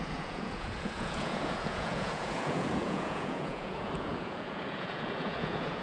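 Ocean surf washing up a sandy beach, with wind noise on the microphone; the wash swells a little around the middle.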